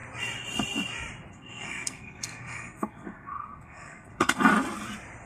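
Crows cawing in the background, a few harsh calls with the loudest about three-quarters of the way through. A few light clicks of a knife against a wooden cutting board come in between as the seeded core is cut out of a bell pepper ring.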